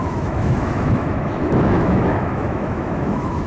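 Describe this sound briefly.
Erupting Cumbre Vieja volcano on La Palma.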